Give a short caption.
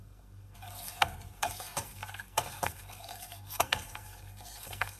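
A metal spoon stirs a thick chalk-and-glue ground with egg yolk in a stainless steel bowl, scraping and clinking against the bowl's side.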